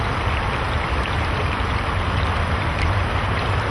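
Shallow creek water rushing steadily over rocks in a riffle, with a low rumble underneath.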